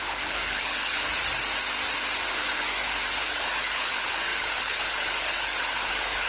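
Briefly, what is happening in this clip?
Corded jigsaw running steadily while its blade cuts through painted baseboard, making a coping cut that removes the back of the profile.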